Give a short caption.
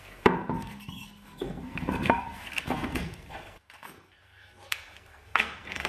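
Car wheel being hung back on its hub, with clunks and scraping.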